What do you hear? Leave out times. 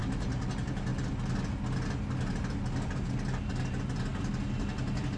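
Four-litre six-cylinder engine of a TC Bonaerense Clase A race car running steadily at low revs, heard from inside the cockpit.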